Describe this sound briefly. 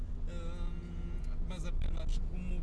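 Steady low rumble of engine and road noise inside the cabin of a Nissan 100NX at motorway speed.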